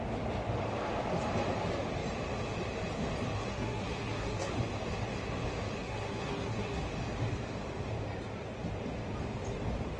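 A moving passenger train's coach rumbling steadily on the rails, heard from inside by an open window, with a few sharp wheel clacks, the loudest near the end.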